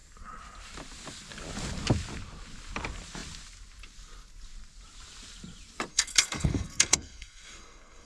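Knocks, clicks and rattles of a small open fishing boat and the gear in it as it is moved about on calm water, with a cluster of sharp clicks and knocks about five and a half to six and a half seconds in.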